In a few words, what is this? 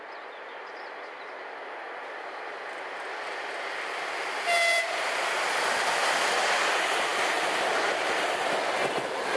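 passenger train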